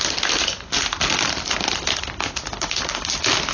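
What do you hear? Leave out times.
Clear plastic bags around plastic model-kit runners crinkling and rustling as they are handled in a cardboard box, in irregular bursts.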